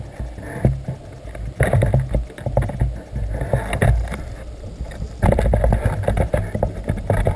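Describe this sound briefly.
Underwater sound picked up by the camera: an uneven low rumble of moving water that swells and fades, with many scattered clicks and pops.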